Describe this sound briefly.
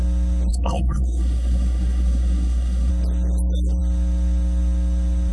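Steady low electrical hum, a mains buzz with several steady overtones, holding unchanged throughout.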